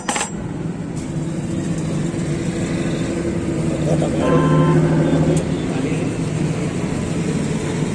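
Roadside traffic: a motor vehicle engine running with a steady low hum that grows loudest around five seconds in, over background voices. A brief sharp clatter comes just at the start.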